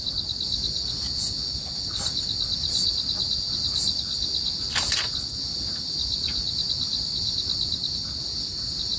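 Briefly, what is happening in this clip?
Steady chorus of night insects in tropical forest, a fast pulsing high-pitched chirr.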